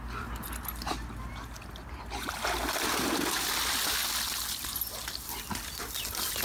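A German Shepherd splashing out of shallow water, a loud rush of splashing about two and a half seconds in, followed by a run of small slaps and knocks as the dogs move about in the wet mud of the bank.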